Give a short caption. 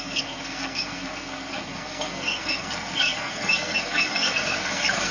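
A bulldozer's steel crawler tracks squeal in repeated high bursts as it works, over the steady drone of its diesel engine.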